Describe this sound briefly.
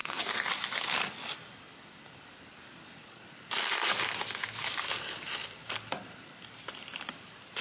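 Plastic packaging crinkling and tearing in several short bursts, with small taps and clicks of a spoon and mug, while a mug of hot chocolate is made.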